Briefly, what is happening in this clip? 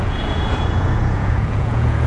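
Street traffic heard from a moving vehicle: a steady low road rumble with the engines of passing city traffic.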